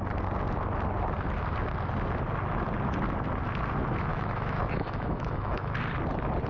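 Motorcycle engine running steadily on the move, buried under heavy wind buffeting on the rider's microphone.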